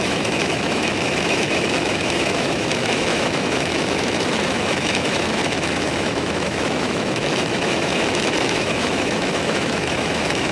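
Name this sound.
vehicle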